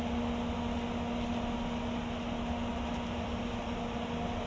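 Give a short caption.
EF64 electric locomotive standing with its on-board equipment humming steadily.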